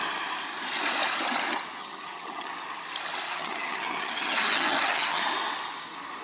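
Rushing sound of breaking waves, swelling twice and fading out at the end.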